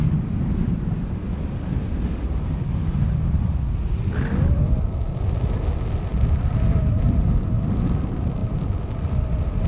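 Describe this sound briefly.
Wind buffeting the microphone, a steady low rushing noise.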